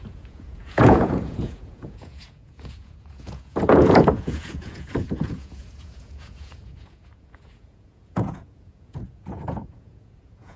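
Dry pine poles knocking against each other and the ground as they are handled and set down: two heavy wooden knocks with short rattling tails about a second and three and a half seconds in, then a few lighter knocks near the end.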